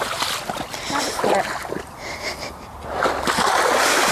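A pony wading in shallow pond water, its hooves splashing and sloshing with each step; the splashing grows louder about three seconds in.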